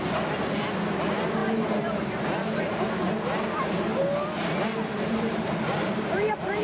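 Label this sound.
motocross bike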